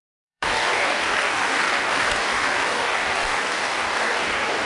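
Audience applauding: dense, steady clapping that cuts in abruptly about half a second in.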